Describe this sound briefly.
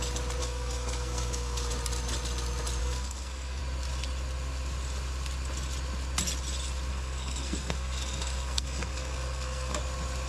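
LKT 81 Turbo skidder's turbo diesel engine running steadily under load as its winch hauls a felled beech log in on the cable, with a steady whine over the engine and scattered cracks and snaps of branches and brush as the log drags along the ground.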